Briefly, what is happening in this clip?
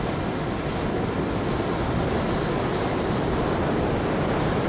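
Ocean surf breaking and washing in a steady rush, with wind on the microphone.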